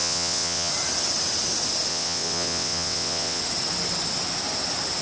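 Cicadas buzzing in one steady, high-pitched chorus, which starts abruptly about a quarter of half a second in.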